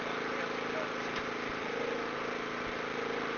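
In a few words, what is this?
engine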